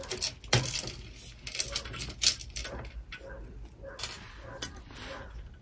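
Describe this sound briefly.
Small plastic beads clicking and rattling in plastic compartment trays as they are picked out by hand: scattered light clicks.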